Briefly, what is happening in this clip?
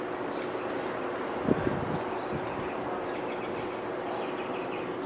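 Outdoor background.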